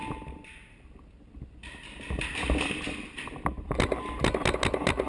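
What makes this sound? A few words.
paintball marker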